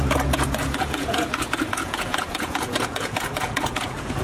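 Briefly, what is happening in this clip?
Juice being mixed by hand in a plastic jug: a quick, continuous run of scraping clicks.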